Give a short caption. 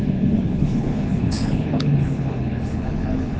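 Inside a 2019 MAN 18.310 compressed-natural-gas city bus with a Voith automatic gearbox on the move: a steady low engine and road drone with small clicks and rattles from the body.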